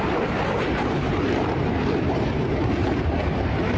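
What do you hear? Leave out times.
Loud, steady jet noise from a Chengdu J-20 stealth fighter flying past overhead.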